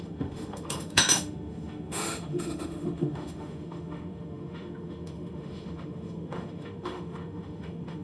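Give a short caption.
Eating with a fork from a ceramic plate: scattered clinks and taps of the fork on the plate.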